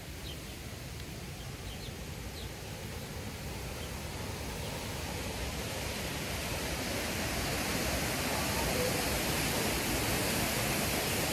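Rushing whitewater of the Waikato River at Huka Falls, a steady rush that grows gradually louder and fuller.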